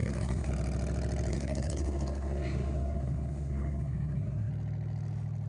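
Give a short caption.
Ultra4 race buggy's engine running hard while the buggy drifts on snow-covered lake ice, the revs rising and falling again and again.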